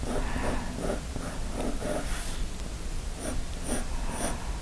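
Pencil lead scratching on drawing paper in short, quick sketching strokes, about two or three a second.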